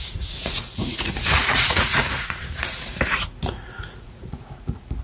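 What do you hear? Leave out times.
Sheets of paper rustling and sliding as pages are moved and handled.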